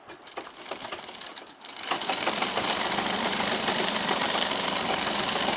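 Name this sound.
sewing machine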